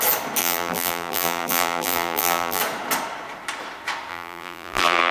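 Socket ratchet undoing a 10 mm screw: quick rasping back-strokes of the ratchet, about three a second, that stop after about three seconds and leave a few light ticks. Then a single loud, sharp knock that rings on, about five seconds in.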